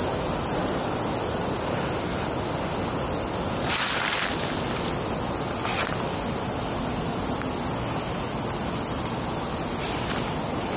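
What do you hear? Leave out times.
A steady, high-pitched chorus of insects droning without a break.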